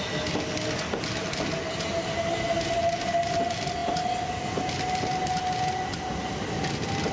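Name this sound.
electric train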